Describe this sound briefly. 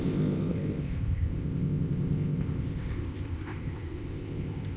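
Steady low rumble of a car's engine heard inside the cabin.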